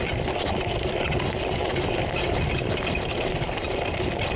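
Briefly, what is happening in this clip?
Montague Paratrooper Pro mountain bike rolling along a gravel and dirt trail: a steady rumble from the tyres and riding, with scattered sharp clicks and rattles, slowly getting quieter.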